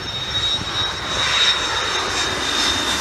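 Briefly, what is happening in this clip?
KLM Airbus A330's jet engines passing low overhead on final approach.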